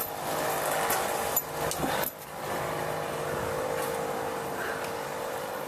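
Front door being unlatched and opened: a few sharp clicks and knocks of the knob and latch about two seconds in, over a steady background hum.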